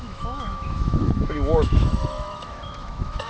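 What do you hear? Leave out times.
A small portable record player playing a record.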